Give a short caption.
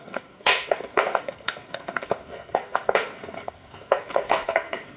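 Thin plastic yoghurt pot crackling and crinkling unevenly as a bull terrier licks and pushes its tongue and muzzle into it.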